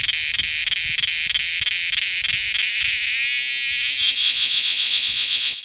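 Cicadas singing: a loud, shrill buzz pulsing about three times a second, which turns into a steadier drone and drops in level shortly before the end.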